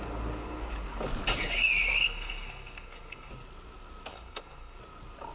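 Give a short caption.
Dashcam audio of a car hitting a person with a bicycle on a crossing: steady low hum of the car.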